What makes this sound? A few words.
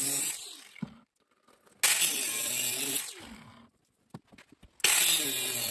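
angle grinder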